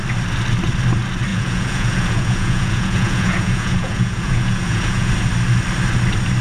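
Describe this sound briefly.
Vehicle driving on a gravel dirt road: a steady low engine and drivetrain drone.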